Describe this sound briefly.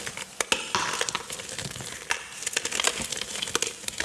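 Purple-dyed gym chalk blocks dusted with cornstarch being squeezed and crumbled by hand: a dense, unbroken run of crunching and crackling as the pieces break and grind into powder.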